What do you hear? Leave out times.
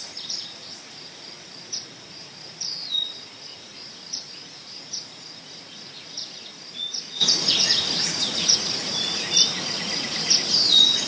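Summer field ambience: a steady high-pitched insect chorus with scattered short bird chirps.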